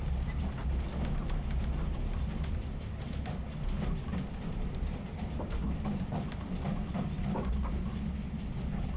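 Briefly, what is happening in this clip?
Railway coach running along the track: a steady low rumble from the wheels and running gear.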